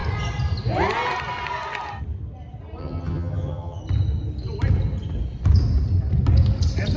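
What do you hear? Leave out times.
Basketball bouncing on a hardwood gym floor during play, amid the calls of players and spectators, all echoing in the gym.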